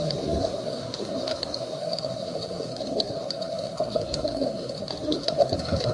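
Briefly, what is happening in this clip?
Steady, muffled underwater noise picked up through an action camera's waterproof housing, with fine scattered clicks and crackles and a few sharper ticks.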